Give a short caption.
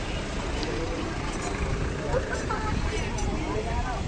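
Busy street sounds: nearby people talking over a steady low rumble of road traffic.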